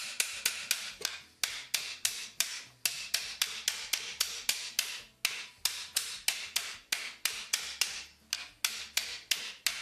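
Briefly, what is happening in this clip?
A steel ball-peen hammer tapping rapidly on a new wooden felloe, driving it down onto the spoke tenons of a buggy wheel.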